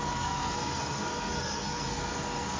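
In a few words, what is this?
lathe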